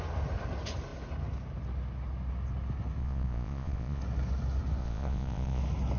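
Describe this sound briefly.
Komatsu motor grader's diesel engine running steadily as it spreads gravel, a deep low rumble.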